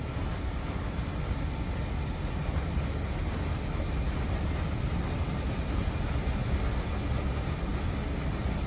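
Blue Bird Wanderlodge motorhome cruising on the highway, heard from inside the cabin: a steady low drone of engine and road noise.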